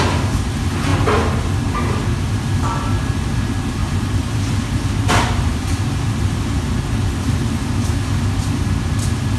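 Steady low roar of a commercial kitchen's gas wok range, with a few brief sharper noises on top, the loudest about five seconds in.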